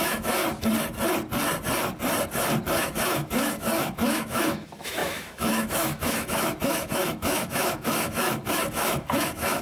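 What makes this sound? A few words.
hand saw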